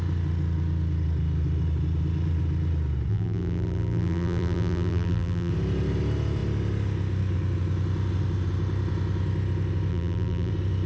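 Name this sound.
motorcycle engine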